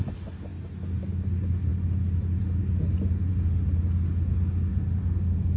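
Steady low rumble throughout.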